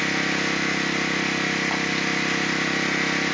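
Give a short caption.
A small engine running steadily at one speed.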